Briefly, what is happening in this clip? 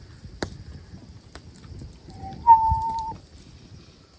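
A person whistling a tune in clear held notes.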